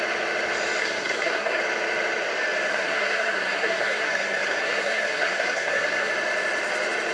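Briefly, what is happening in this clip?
Steady diesel-engine running sound from a radio-controlled scale model Scania 113 truck's sound module, holding a constant note with light knocking.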